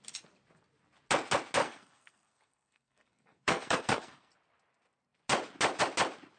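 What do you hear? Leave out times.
Glock 17 9mm pistol firing 115-grain ammunition in rapid strings: five quick bursts of three or four shots each.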